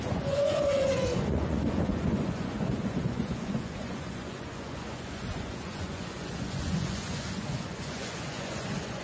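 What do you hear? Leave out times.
Steady hiss of rain.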